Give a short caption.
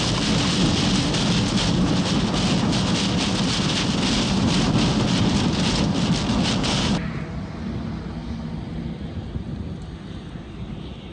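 Heavy rain pelting the windshield and roof of a moving vehicle, a dense hiss with fine rapid ticks over a low road rumble.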